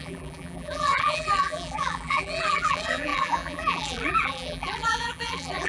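Children's voices: children talking and calling out.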